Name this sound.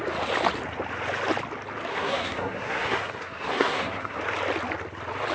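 wading footsteps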